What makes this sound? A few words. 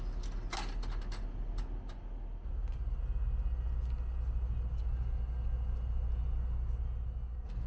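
vending machine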